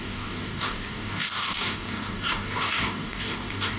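A child biting and chewing a crisp lettuce leaf: a few short, faint crunches, the biggest about one and a half seconds in, then smaller ones.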